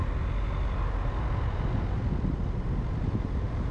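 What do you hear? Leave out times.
A car driving through city traffic: steady low road and engine rumble.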